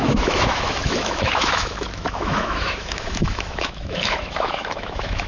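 Shallow, weedy water sloshing and splashing as people wade and work a fishing net, with scattered small splashes and a few low thuds.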